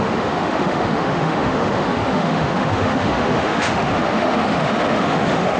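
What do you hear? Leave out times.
Water rushing over rocks in a shallow mountain stream with small cascades, a steady full splashing flow.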